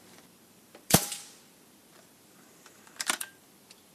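One shot from a Weihrauch HW100 pre-charged pneumatic air rifle about a second in: a single sharp crack that dies away quickly. About two seconds later comes a quick run of fainter mechanical clicks.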